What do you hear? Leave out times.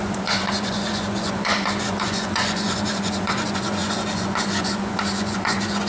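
Chalk writing on a chalkboard: a string of short, sharp, irregular taps and light scratches as the letters are formed.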